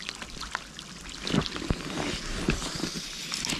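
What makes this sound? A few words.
fly fishing gear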